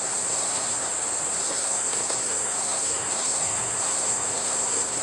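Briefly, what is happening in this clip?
Rainforest insects calling: a steady high-pitched drone.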